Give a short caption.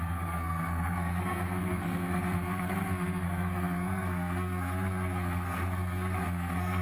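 Homemade quadcopter's four brushless outrunner motors (Turnigy 2217 1050kv) spinning 10x4.5 slow-fly propellers, a loud steady buzz heard close up from the onboard camera.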